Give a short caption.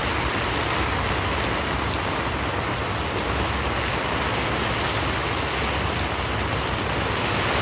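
Plane iron rubbed back and forth on a wet sharpening stone to take off the burr: a gritty scraping over a steady rushing hiss.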